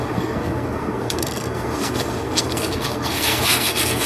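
Gloved hands squeezing and crushing pink slime, a faint crackly rubbing with a sharp click about a second in and a few crackles near the end.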